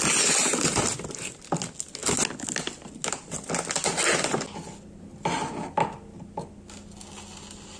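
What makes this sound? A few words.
plastic bag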